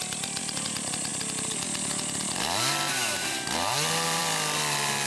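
Two-stroke petrol chainsaw running unevenly at low speed. About two and a half seconds in it revs up and drops back once, then is throttled up again and held at full speed as the chain bites into a dry tree stump.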